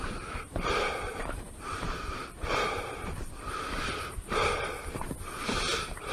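A hiker's heavy breathing close to the microphone, a run of short breaths about one a second, as he walks a climbing trail.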